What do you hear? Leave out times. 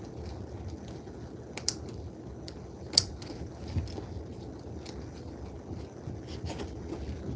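Hands handling the hardware and straps of a dog mobility harness.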